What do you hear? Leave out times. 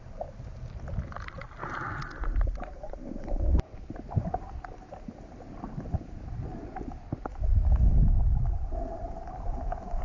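Water heard from a camera just under the sea surface.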